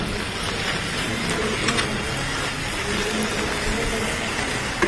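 Snails and mushrooms sizzling and simmering in white wine in a stainless sauté pan while the alcohol cooks off, stirred with a metal spoon that clicks lightly against the pan a few times.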